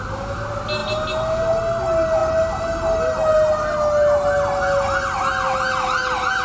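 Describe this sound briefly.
Emergency vehicle sirens.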